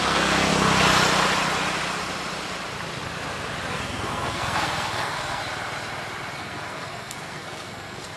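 A motor vehicle passing by: engine hum and road noise swell to a peak about a second in and fade away, with a second, fainter swell a few seconds later.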